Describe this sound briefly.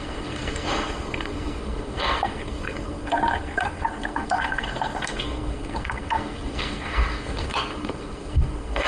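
Water pouring into the water tank of a robot vacuum-mop through its filling port, trickling and dripping.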